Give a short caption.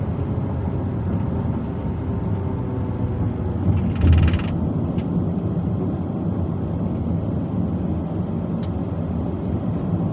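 Car interior noise while driving at road speed: a steady low drone of engine and tyres.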